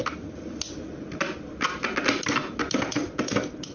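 Two Beyblade spinning tops, Slash Valkyrie and a fake Emperor Forneus, spinning in a plastic stadium with a steady whir. They clatter against each other and the stadium wall in quick, irregular clicks.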